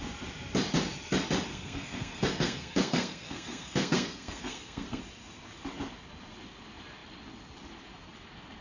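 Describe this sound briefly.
Meitetsu 9500 series electric train departing.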